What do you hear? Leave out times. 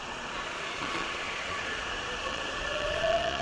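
Hankyu 8000 series electric train running, with a steady rail noise that grows slightly louder.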